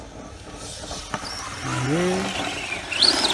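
High-pitched whine of an RC truck's 4000kV brushless motor and drivetrain as it drives over grass, faint at first, then wavering up and down in pitch and getting loud in the last second as the truck comes close.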